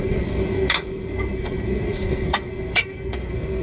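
Steel sonde-housing cover on a directional drill head being fitted in place: a metal clunk about half a second in, then three sharp metal knocks close together near the end, over a steady background hum.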